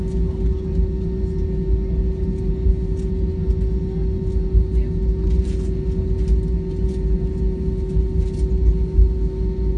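Airbus A320 cabin while taxiing: the engines and rolling wheels make a steady low rumble with a constant hum over it, and a few faint clicks come through.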